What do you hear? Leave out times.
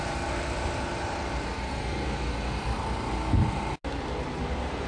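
City street traffic noise: a steady rumble of passing vehicles.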